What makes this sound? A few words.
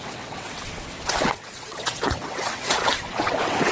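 wading footsteps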